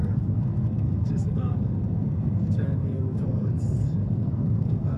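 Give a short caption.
Airliner cabin noise in flight: a steady, loud, low roar of engines and airflow heard from a window seat, with faint voices in the background.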